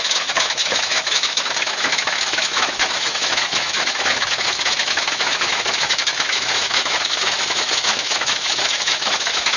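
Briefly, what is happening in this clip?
Heavy hail falling: a dense, steady crackle of countless hailstones striking the ground.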